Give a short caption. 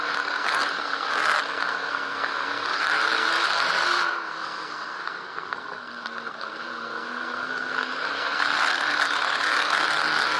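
Dirt modified race car's V8 engine, heard from inside the car, at racing speed.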